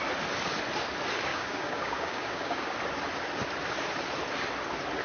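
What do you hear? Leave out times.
Steady rushing background noise of the snowy forest.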